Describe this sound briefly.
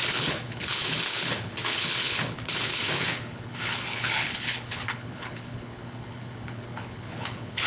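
DeWalt angle grinder with a cut-off wheel cutting through 16-gauge sheet steel.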